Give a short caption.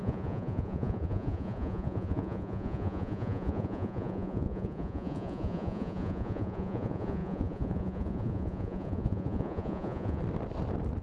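Steady rushing of airflow over the microphone of a camera riding on an RC sailplane in flight.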